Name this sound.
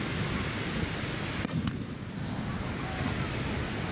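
fireworks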